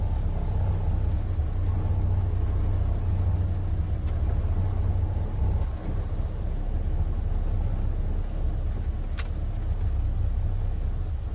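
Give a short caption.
Semi truck's MaxxForce 13 diesel engine running as a steady low drone while the truck rolls slowly, heard from inside the cab.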